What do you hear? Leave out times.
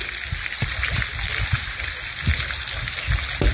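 A cut wooden log post being carried and handled: faint scattered knocks and rustles.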